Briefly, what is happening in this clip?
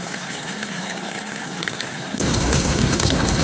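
Breaded trout pieces sizzling and crackling in hot oil in a small pan, mixed with the rush of running creek water.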